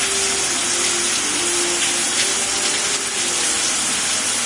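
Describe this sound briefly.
CNC vertical milling machine cutting a part under flood coolant: a steady splashing hiss of coolant spray over the running spindle and cut.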